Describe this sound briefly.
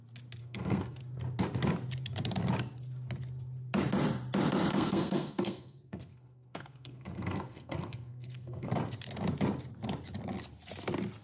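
Metal scraper working over a Zetor 3011 tractor's cast-iron diesel cylinder head, scraping off old dirt and deposits with many short strokes and knocks.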